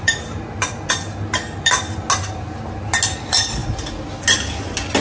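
Metal spoon clinking and scraping against a stainless steel saucepan and bowl as curry is spooned out, about two or three sharp clinks a second with a brief ring, and a heavier clatter near the end.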